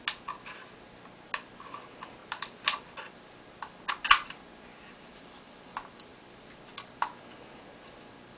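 Kodak Instamatic 104 camera being handled: a series of small, sharp plastic and metal clicks and snaps, the loudest cluster about four seconds in, as the camera's back is unlatched and swung open, then a few lighter clicks near the end.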